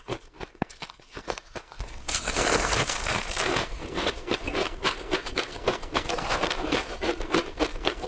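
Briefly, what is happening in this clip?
Refrozen powdery ice being bitten and chewed, a dense run of crunches.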